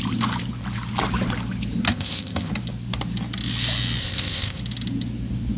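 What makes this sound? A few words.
fish splash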